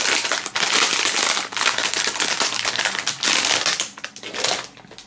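Clear plastic bag crinkling as a pair of socks is pulled out of it: a dense crackle for about four seconds, then only a few faint rustles.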